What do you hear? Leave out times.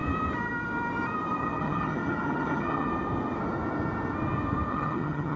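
Two-tone sirens (Martinhorn) of German fire brigade vehicles responding, the high and low notes alternating, with more than one siren sounding out of step, over road traffic noise.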